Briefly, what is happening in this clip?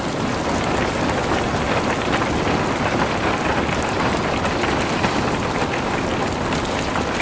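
Steady rainstorm: rain falling in an even hiss, dotted with many taps of individual drops.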